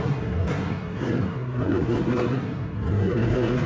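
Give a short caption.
Monster truck's supercharged V8 engine revving hard again and again, its pitch climbing and falling with each burst of throttle.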